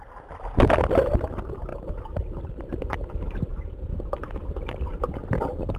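Swimming-pool water heard through a camera microphone: a splash as it goes under about a second in, then muffled underwater sound with bubbling and clicks, and another splash as it breaks the surface near the end.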